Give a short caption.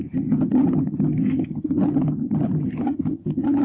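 A perfume bottle cap rubbed and scratched against a microphone's grille at close range. It gives a steady low rumble broken by many small clicks.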